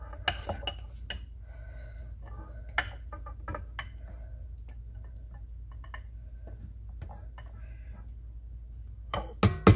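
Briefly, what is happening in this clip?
Spatula scraping and knocking against a glass bowl and a stainless steel mixing bowl as lemon custard is scraped out into meringue.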